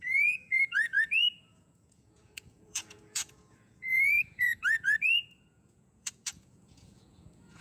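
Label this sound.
white-rumped shama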